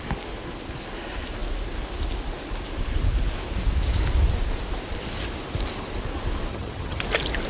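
Wind buffeting the microphone outdoors, a low rumble that swells and eases, with a few faint ticks.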